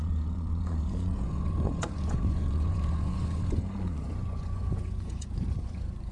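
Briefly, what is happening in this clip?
Small boat's outboard motor running under throttle.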